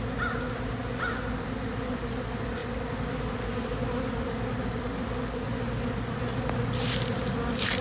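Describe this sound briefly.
A crowd of honey bees buzzing in a steady low hum as they swarm an open sugar-water feeder, a feeding frenzy that has turned to robbing.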